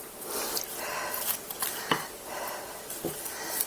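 Wooden spoon stirring dressed, chopped broccoli and cauliflower in a glass bowl: soft wet squishing and rustling of the vegetables, with two light knocks.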